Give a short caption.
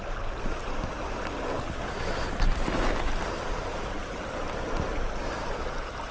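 Small mountain meadow creek flowing steadily, a constant even rush of water.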